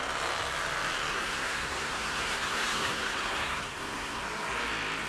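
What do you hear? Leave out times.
Protective plastic film being peeled off a curved monitor screen.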